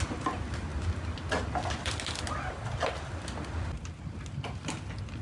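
Wood fire burning in clay tandoor ovens: irregular crackles and snaps over a low rumble, growing sparser near the end.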